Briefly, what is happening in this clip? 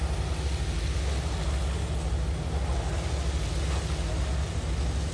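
Catamaran ferry's engines running under way with a steady deep rumble, its stern water jets churning the water.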